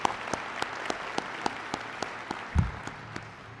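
An audience applauding, with one person's sharp, evenly spaced claps standing out close by. The applause dies away about three and a half seconds in, with a low thump near the end.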